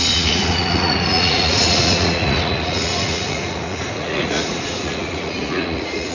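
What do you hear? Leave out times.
Indian Railways passenger train rolling in alongside the platform.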